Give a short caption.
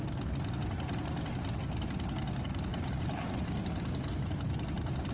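Motorcycle engines running steadily and loudly.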